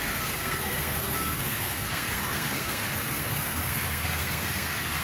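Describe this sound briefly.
Large sawmill band saw running and cutting a slab off a log: a steady, loud mechanical noise with a low hum under a broad hiss.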